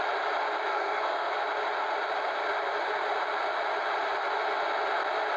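Sunker Elite Three CB radio's loudspeaker giving a loud, steady hiss: the receiver's own noise, heard with the antenna disconnected, squelch off, RF gain at full and volume at maximum.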